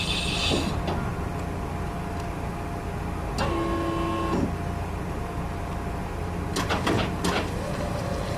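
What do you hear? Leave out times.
ABM Orion 1000 electric personnel lift driving: its electric drive motors hum and whine steadily, the whine stepping up and down in pitch several times.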